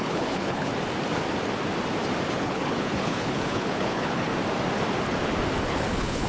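Steady wind blowing: an even rushing noise with no separate sounds in it.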